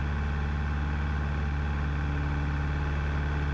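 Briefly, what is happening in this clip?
Taylorcraft BC-12D light aircraft's engine and propeller running at a steady drone in flight, with no change in pitch.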